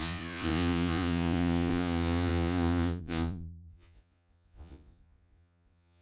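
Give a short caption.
Cordless power drill running under load in two bursts.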